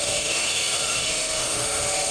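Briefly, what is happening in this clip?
Bench grinder running, with a steel lathe bit pressed against its grinding wheel: a steady rasping grind over the motor's hum.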